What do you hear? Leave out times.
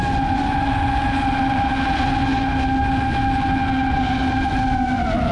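FPV drone's electric motors and propellers whining steadily, layered pitches over a low rushing noise.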